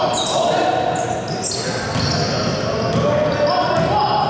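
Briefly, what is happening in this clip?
Indoor basketball game: the ball bouncing on a hardwood court and players calling out, their voices echoing in a large gymnasium.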